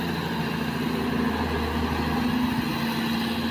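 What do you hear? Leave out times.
Kobelco SK200 hydraulic excavator's diesel engine running steadily as it works, loading sand into a dump truck.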